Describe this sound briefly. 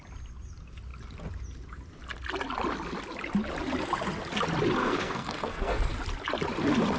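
Water splashing and rushing around a kayak on a river.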